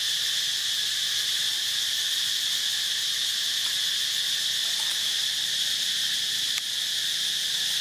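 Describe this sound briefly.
A steady, high-pitched insect chorus, a continuous drone that holds unchanged throughout.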